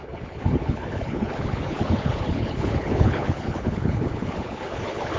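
Small waves breaking and washing up over a sandy shore, with wind buffeting the microphone.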